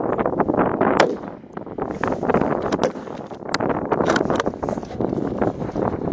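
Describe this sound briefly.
Rifle shots, several sharp cracks.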